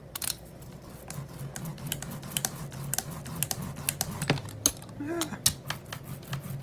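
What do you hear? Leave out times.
Paint being worked over a plastic stencil on a gel printing plate.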